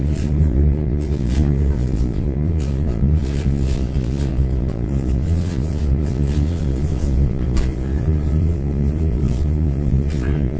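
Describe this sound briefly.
Steady low cabin rumble of a Boeing 737-800 taxiing, its CFM56-7B engines at low taxi power, with scattered light clicks and rattles.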